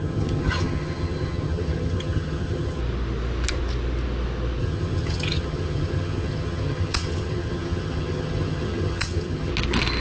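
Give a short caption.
A few sharp clicks and a brief scrape as small plastic servo case parts and the motor are handled and fitted together by hand, over a steady low hum.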